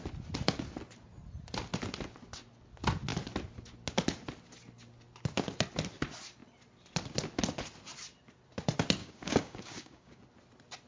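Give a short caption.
Bare hands slapping and punching a free-standing striking dummy with padded arms: quick flurries of sharp smacks and thuds from strikes and blocks on the dummy's arms and head, with short pauses between flurries.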